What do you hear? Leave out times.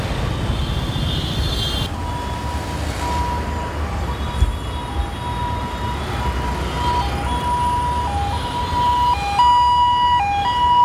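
Busy road traffic of cars, motorbikes and auto rickshaws, with a steady engine and tyre rumble and scattered horn toots.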